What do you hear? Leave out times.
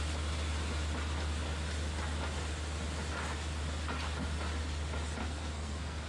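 Steam-hauled passenger train, double-headed by GWR small Prairie tanks 5552 and 5553, running slowly past and away, its coach wheels clicking irregularly over rail joints and pointwork over a steady low rumble.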